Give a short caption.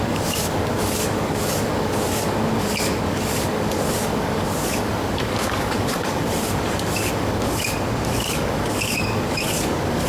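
Frottage rubbing.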